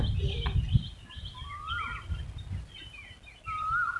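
Small birds chirping: scattered short calls and a few rising-and-falling whistles. A low rumble, like wind on the microphone, runs through the first second.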